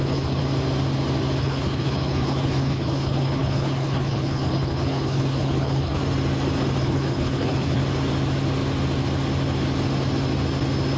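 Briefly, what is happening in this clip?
Steady drone of a helicopter's engines and rotor, heard from on board.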